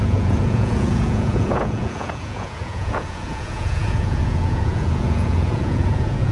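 Tuk-tuk engine running steadily, heard from aboard the open passenger cab with wind and road noise. About two seconds in it eases off and quietens for a couple of seconds, with a few short clicks, then picks up again.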